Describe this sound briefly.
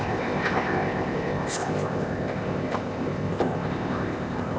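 Container-terminal ambience: a steady low engine hum under broad rumbling noise, with a few short sharp hisses and scattered clicks.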